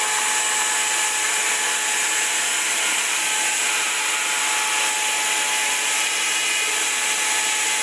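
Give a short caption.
CNC router spindle with a 1/8-inch bit cutting thin Lexan polycarbonate sheet: a steady high whine over the rush of the dust-collection vacuum.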